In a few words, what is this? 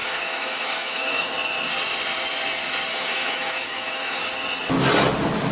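band saw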